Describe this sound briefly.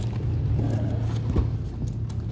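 A small knife slitting packing tape along the seams of a cardboard box: irregular scraping and crackling of the tape as the blade is drawn through.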